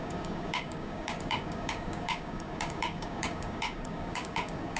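Typing on a computer keyboard: a run of sharp, irregular key clicks, about four a second.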